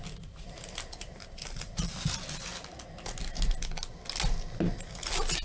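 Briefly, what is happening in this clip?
A trading-card pack's wrapper being torn open and crinkled by hand.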